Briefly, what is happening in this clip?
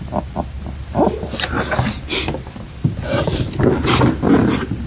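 Hands handling a cardboard shoebox.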